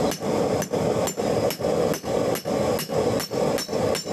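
A hammer beating the metal spear shaft of a homemade fish spear in steady, even strokes, about two to three a second, shaping its tip by hand, over a steady hum.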